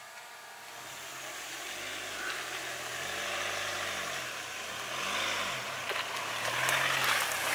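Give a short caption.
Ford Ranger Wildtrak pickup driving, its engine note rising and falling.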